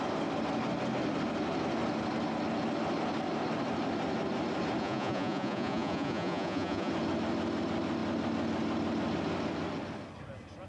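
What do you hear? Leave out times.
Diesel shunting locomotive's engine running steadily.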